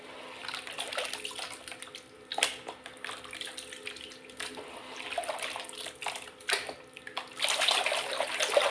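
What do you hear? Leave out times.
Hands squeezing and swishing soft wet mud slurry in a plastic tub: irregular squelching and sloshing, with several louder stretches of splashing.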